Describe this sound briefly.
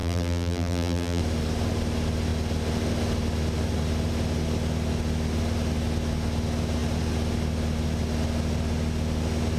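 Mooney M20J's four-cylinder Lycoming IO-360 engine and propeller running at steady power in flight, heard from inside the cabin as a loud, even drone with airflow noise over it.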